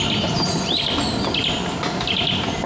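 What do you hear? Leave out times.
Woodland birdsong: several birds chirping and calling with many short, high notes throughout, with a few faint scattered taps.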